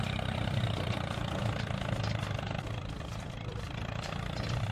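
Engine of a tractor running steadily, with a low hum under a rough noisy layer; it cuts in abruptly about a third of half a second in.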